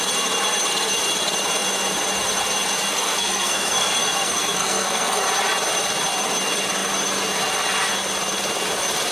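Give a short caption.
Helicopter hovering overhead: a steady, loud drone of rotor and engine.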